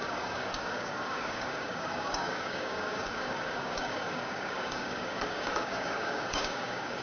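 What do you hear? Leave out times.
Carrots sizzling in a honey, butter and lemon-juice glaze in a stainless steel skillet as it caramelizes, with a few sharp clicks of a metal spoon against the pan.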